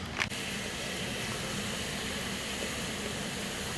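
Steady, even hiss of escaping steam from a standing steam locomotive.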